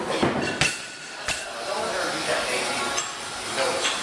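Loaded barbell being set down into the steel hooks of a squat rack: a few sharp metallic clanks and clinks within the first second and a half, then the low din of a gym with people talking.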